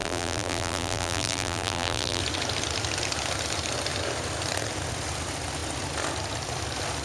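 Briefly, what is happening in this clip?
A steady stream of cruiser and touring motorcycles rumbling past at parade pace, their engines blending into one continuous drone.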